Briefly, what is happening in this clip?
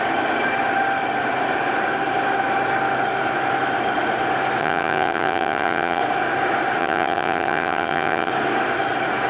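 Toolmex TUR-630A engine lathe running, a steady machine hum with a high gear whine from its drive.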